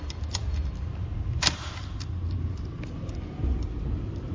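Bicycle rolling over tiled pavement: a heavy low rumble, with a few sharp rattling clicks from the bike and its hanging key ring.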